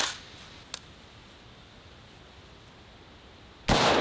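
A single .223 rifle shot from an AR-15 near the end: a sharp crack followed by a long fading echo. Before it, a sharp click just after the start and a smaller one about a second in as the rifle is handled, then a quiet stretch.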